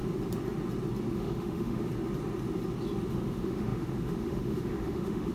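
Klarstein AeroVital air fryer running while it heats: a steady, low fan hum.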